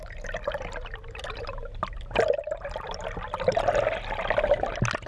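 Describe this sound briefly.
Sea water churning and gurgling around a camera held at the waterline, heard muffled through its waterproof housing, with wavering gurgles and frequent small splashes.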